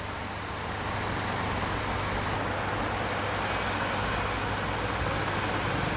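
Steady background noise with a constant low hum and no distinct events, like vehicle or traffic rumble.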